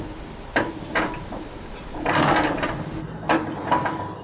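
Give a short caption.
Crown wheel and pinion gear of a railway pump cart turned by hand, driving the axle in its bearings.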